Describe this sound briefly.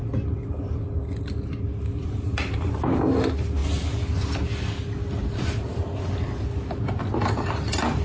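Scattered knocks and clinks of kitchen things being handled on a countertop.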